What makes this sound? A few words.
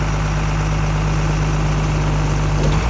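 truck engine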